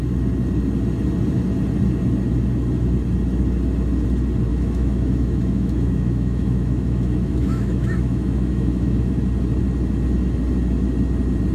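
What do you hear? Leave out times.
Dash 8 turboprop's engines and propellers running steadily during the climb after takeoff, heard inside the passenger cabin: a constant low drone with several held tones.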